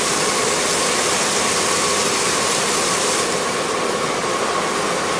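Boat engine running with a steady drone under a hiss of wind and water. The hiss eases slightly about three and a half seconds in.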